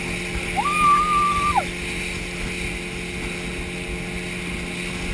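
Steady drone of the speedboat towing a banana boat, mixed with rushing water from the wake. About a second in, someone lets out one long, high, held cry lasting about a second.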